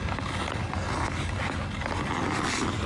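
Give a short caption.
Ice hockey on an outdoor rink: sticks clacking against the puck and ice in quick, irregular clicks.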